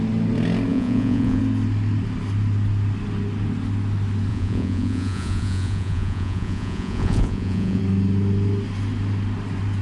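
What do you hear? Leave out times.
Toyota Celica ST205's turbocharged four-cylinder engine and freshly repaired exhaust, a steady low drone heard inside the cabin while driving in slow traffic, the pitch shifting a little now and then with the throttle.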